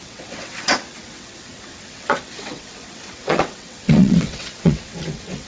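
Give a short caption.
Scattered knocks and thumps of a person shifting about on top of a shelf unit.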